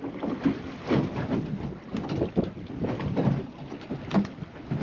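Wind buffeting the microphone over choppy sea water splashing and lapping against a small boat's hull, in uneven gusts and slaps.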